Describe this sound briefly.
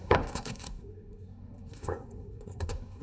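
Sharp clicks and taps of hard parts on an FPV racing drone and its action camera as they are handled and fitted by hand on a tabletop: a series of short, irregularly spaced knocks.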